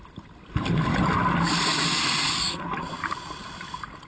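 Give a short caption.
Scuba diver's breathing through a regulator underwater.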